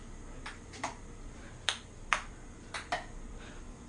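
A ping pong ball in a rally, struck and bouncing: a string of about eight or nine short, sharp clicks at uneven intervals, the last two close together near the end.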